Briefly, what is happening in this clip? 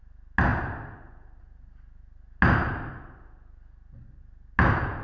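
A hammer striking a nail.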